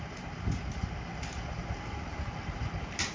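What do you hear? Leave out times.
Pyraminx puzzle being turned quickly by hand during a timed speed solve.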